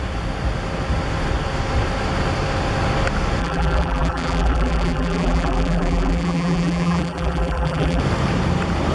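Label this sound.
bus engine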